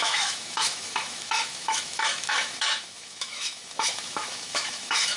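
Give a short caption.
Metal spoon scraping and clinking against a stainless steel plate and pan as spice powder is pushed off the plate into the pan.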